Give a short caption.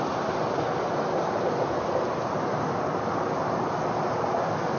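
River water moving with a steady, even rush, with crickets trilling continuously high above it.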